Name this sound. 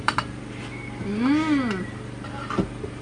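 voice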